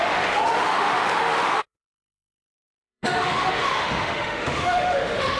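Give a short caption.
Basketball game sound in a gym: loud crowd noise with shouting, broken by two abrupt cuts to dead silence.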